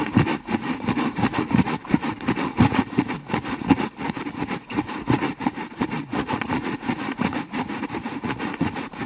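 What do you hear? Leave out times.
Continuous rumbling wind and jostling noise on the microphone of an action camera carried by a running person, with constant irregular thuds and no letup.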